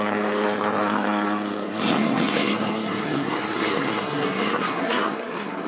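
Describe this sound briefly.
Piston-engined propeller aircraft, a North American T-28 Trojan and a Cessna O-1 Bird Dog, flying low passes.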